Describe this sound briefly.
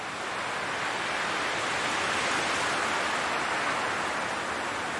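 Wind blowing across a grass field.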